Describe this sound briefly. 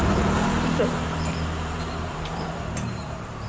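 Small clicks of a metal spoon against a plastic food tray and crinkles of a plastic bag while eating.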